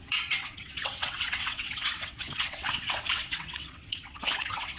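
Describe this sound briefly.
Taro leaves being washed by hand in a steel bowl of water: irregular splashing and swishing, with water dripping and running off the leaves as they are lifted out.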